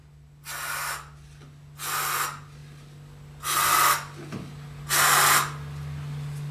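Aerosol can of cockroach insecticide spraying in four short hisses, each about half a second long and roughly a second and a half apart.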